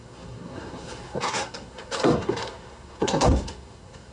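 A door being moved and shut: a few knocks and clunks, the sharpest about two seconds in, then a heavier low thud near the end.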